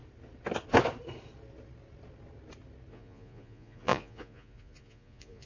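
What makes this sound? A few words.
plastic valve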